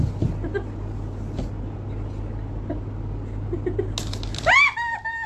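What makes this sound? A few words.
laughter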